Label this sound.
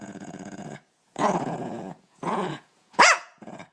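dog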